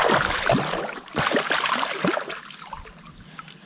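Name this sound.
fish splashing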